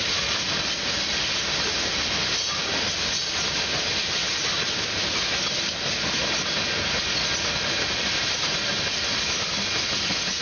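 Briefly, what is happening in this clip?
Freight train of loaded coal hopper cars rolling steadily past, with the continuous noise of steel wheels on rail and an occasional clack.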